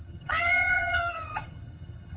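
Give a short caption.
Domestic cat meowing repeatedly.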